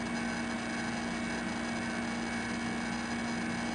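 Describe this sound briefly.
Steady electrical hum with a constant hiss behind it.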